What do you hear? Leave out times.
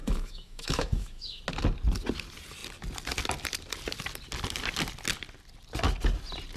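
Clear plastic packaging bag crinkling and rustling as it is handled and opened, with a few sharp clicks along the way.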